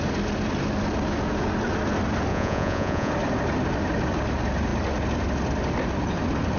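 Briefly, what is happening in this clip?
Preserved British diesel train's engine running loudly and steadily, with a deep rumble and a few steady tones held throughout.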